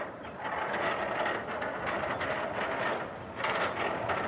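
Large sliding shop door rolling open sideways on its track: a steady rattling noise, louder for a moment about three and a half seconds in.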